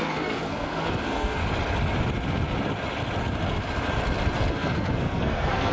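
Motorcycle ride heard from the saddle: the bike's engine running under steady wind and road noise, with traffic around it.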